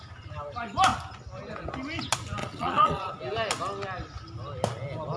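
A sepak takraw ball being struck: five sharp hits roughly a second and a quarter apart, with men's voices chattering around them.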